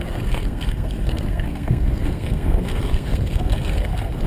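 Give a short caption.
Water rushing along a Merit 25 sailboat's hull as it sails in a fresh breeze, with steady wind noise.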